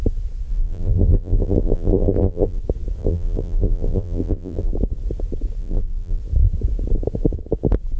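Stomach gurgling and rumbling, close-miked against the belly: a dense, irregular run of low gurgles and pops over a deep rumble.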